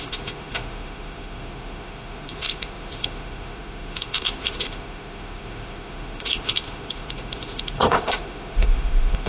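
Light metallic clicks and small rattles from handling a threaded steel bolt with a nut and large washer against an iron pipe reducer fitting, coming in scattered short bunches, with one sharper click a little past two-thirds through.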